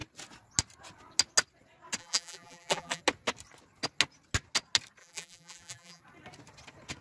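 Hatchet head hammering the back of a bolo blade to drive it into a bamboo pole and split it. The strikes come as a quick, irregular run of sharp metallic clinks, about three a second, with a short pause near the end.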